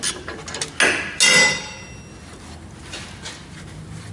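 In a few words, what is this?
ratchet wrench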